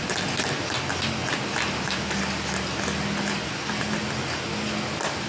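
Hard plastic clicking and rubbing as PVC pipe fittings are handled and turned together by hand: many small clicks early on that thin out, with one sharper click about five seconds in, over a steady low hum.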